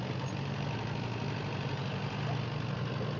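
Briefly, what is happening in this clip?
Vehicle engines running steadily at low speed, a farm tractor and a utility vehicle creeping along together.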